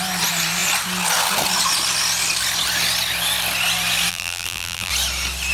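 Several electric 1/8-scale off-road RC buggies racing, their brushless motors whining and wavering up and down in pitch as they accelerate and brake. There is a sharp knock about one and a half seconds in, and a steady low hum grows louder from about four and a half seconds in.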